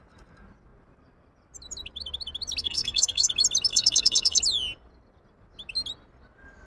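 Goldfinch hybrid singing in its cage: a fast run of high, twittering notes about three seconds long, starting about one and a half seconds in. A couple of short calls follow about a second later.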